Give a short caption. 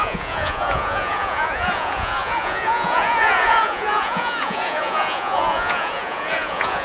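Crowd chatter: many voices talking over one another, none standing out, with scattered small clicks.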